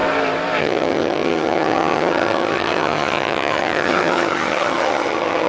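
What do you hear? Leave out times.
Several sprint car V8 engines running on a dirt track, their pitch rising and falling as they rev through the laps, with more than one engine often heard at once.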